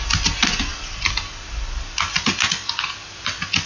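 Computer keyboard being typed on: quick, uneven keystrokes coming in short runs.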